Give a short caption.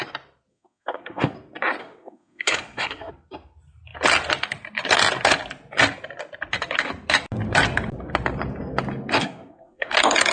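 Toy ball claw machine being played by hand: a fast, irregular clatter of plastic clicks and knocks from its buttons, claw mechanism and balls.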